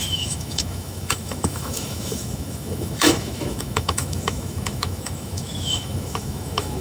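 Plastic clicks and knocks as the ribbed plastic trim cover at the base of a side mirror is pressed by hand into its snap clips on the door, with one sharp, loud snap about three seconds in.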